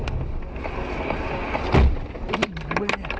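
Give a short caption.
Steady in-cabin road and engine noise of a car driving on a highway.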